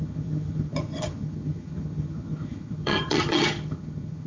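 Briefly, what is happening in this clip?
A spoon clinking and scraping against pots and pans in scattered bursts of clatter, about ten sharp clinks with short gaps between them, over a low steady hum.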